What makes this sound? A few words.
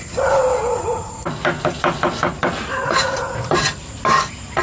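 knife chopping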